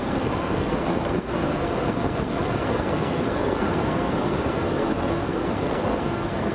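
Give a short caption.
Small brushless electric motor and propeller of an FPV flying wing running steadily, heard from the onboard camera with wind rushing over the microphone.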